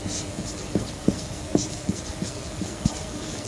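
Marker pen writing on paper: faint scratching strokes and light irregular taps of the tip.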